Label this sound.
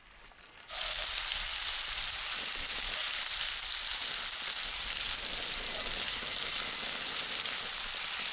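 frying food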